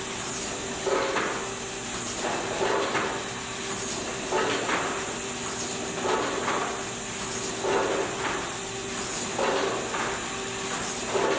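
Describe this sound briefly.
Markem rotary golf ball pad printer running.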